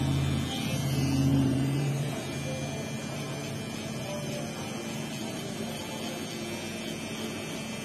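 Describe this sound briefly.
Cordless T-blade hair trimmer running with a steady buzz and a thin high whine as it cuts close along the hairline around the ear.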